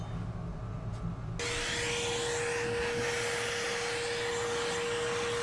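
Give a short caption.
Power tool cutting through a fiberglass-and-plywood boat dash in several takes, its motor pitch wavering under load.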